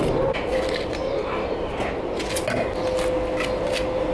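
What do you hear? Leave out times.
Kitchen knife peeling onions by hand: short scrapes and cuts of the blade through the dry skin.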